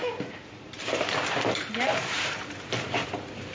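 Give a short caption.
A gym bag's contents being dumped and pushed around on a tabletop: plastic supplement tubs and other items clattering and knocking, with the rustle of the bag's fabric.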